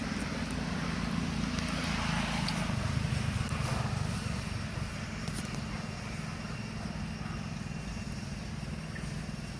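A steady low engine rumble, swelling about two and a half seconds in and then easing off.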